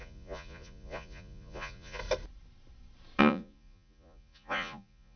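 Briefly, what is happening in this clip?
A person gulping hot sauce straight from the bottle.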